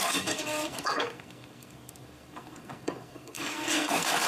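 Rapid clicking and rattling of small screws and plastic parts as speaker-pod mounting screws are set in, in two dense bursts with a quiet gap between them.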